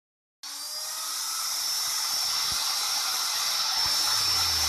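Endico electric plunge router's motor running at high speed, a steady high whine that climbs slightly in pitch over its first second and then holds.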